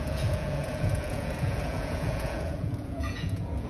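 Corded electric hair dryer blowing onto burning charcoal in a brick grill, fanning the coals into flame: a steady motor whine over rushing air, which drops away about two and a half seconds in.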